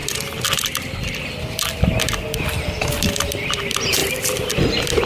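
Walking a dog on a leash over a concrete sidewalk and dry fallen leaves: irregular light clicks and rustling from steps, paws and leash, over a faint steady hum.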